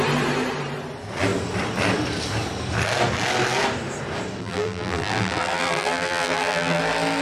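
Monster truck engines, supercharged V8s, revving and running hard, the pitch rising and falling with the throttle. There are several sharper bursts of noise in the first half.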